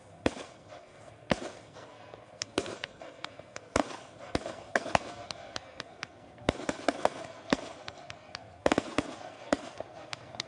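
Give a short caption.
Fireworks display.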